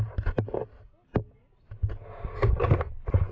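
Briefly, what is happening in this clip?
Close, loud crinkling and rustling of plastic snack packets, with scattered knocks and clatters as items are handled.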